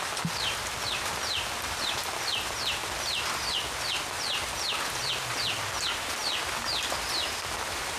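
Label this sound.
wooden spoon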